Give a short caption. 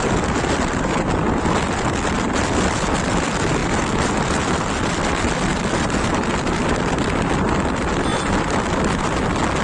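Steady wind rushing over a phone microphone on a moving two-wheeler, with the bike's engine running underneath.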